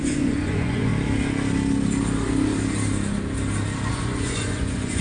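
A small engine running steadily, a low even hum.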